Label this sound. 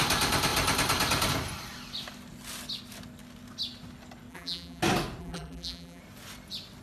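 car starter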